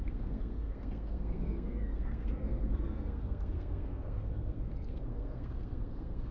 slow walk on sandy pathway, bikers, joggers, walkers, talkers, blackbirds ...
16 May, 19:50